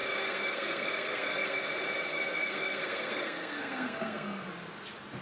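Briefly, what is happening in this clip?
Rupes KS260 mobile dust extractor switched on.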